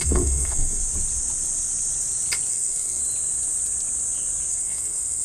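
Steady high-pitched drone of insects calling from the surrounding woods, with a low rumble underneath and a few faint clicks.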